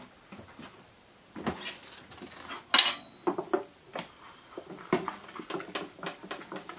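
Dishes being washed by hand in a stainless steel sink: plates and cutlery clinking against each other and the sink. The loudest clink comes about three seconds in, followed by a quicker run of softer rattling.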